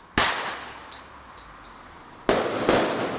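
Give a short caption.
15 mm pyrotechnic bombette shot from a Röhm RG 96 blank pistol.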